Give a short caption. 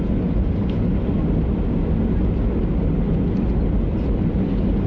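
Steady low rumble of an Airbus A320 taxiing, its CFM56 turbofan engines at idle, heard inside the passenger cabin.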